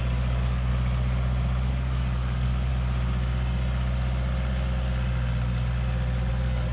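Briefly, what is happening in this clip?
Large engine idling steadily with an even low hum, and a few short sharp clicks and cracks over it.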